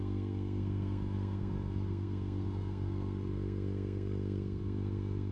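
Honda CBR250R's single-cylinder engine running at a steady pitch while the motorcycle cruises along the road.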